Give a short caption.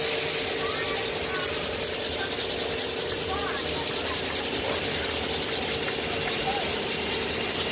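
Model steam engines running on live steam: a loud steady hiss of escaping steam with a rapid even beat from the running engines.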